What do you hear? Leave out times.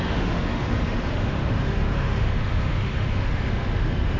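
Steady rumble of a motorcycle ride through busy city traffic, engine, road and wind noise together, with vehicle horns beeping.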